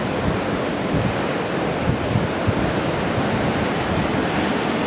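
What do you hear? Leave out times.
Heavy surf breaking on a beach, a steady wash of waves, with strong wind buffeting the microphone in gusts.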